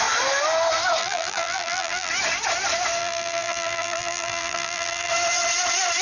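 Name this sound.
RC boat motor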